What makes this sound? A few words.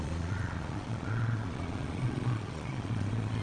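engine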